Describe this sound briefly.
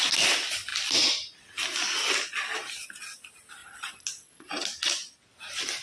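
Cardboard gift box and its brown paper packing being torn open and crumpled by hand, in irregular bursts of tearing and crinkling.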